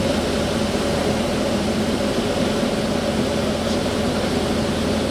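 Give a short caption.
Aero AT-3 light aircraft's Rotax 912 four-cylinder engine and propeller running steadily in flight, heard from inside the cockpit.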